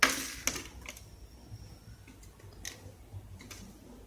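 Handling noise from a soldering iron being turned over in the hands: a short rustle near the start, then a few small, sparse clicks of its plastic handle and cord.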